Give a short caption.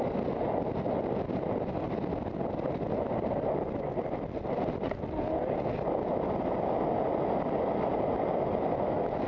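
Steady wind noise buffeting a helmet-mounted camera's microphone as the horse gallops at about 17 mph.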